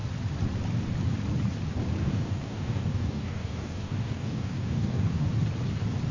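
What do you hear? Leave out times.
Heavy rain falling steadily in an even hiss, with low rolling thunder that swells and fades a few times.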